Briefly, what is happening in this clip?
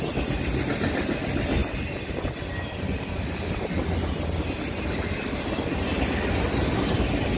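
A long freight train of autorack cars rolling past at close range, its wheels rumbling steadily on the rail with some clickety-clack.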